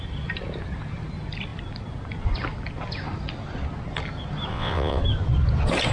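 Birds calling with scattered short chirps and, a little after four seconds in, a quick run of about six repeated notes. Near the end comes a short swish as a spinning rod is cast.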